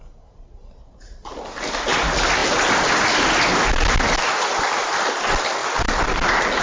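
Audience applauding in a large hall, starting faintly, swelling to full strength about a second in, then falling away at the end.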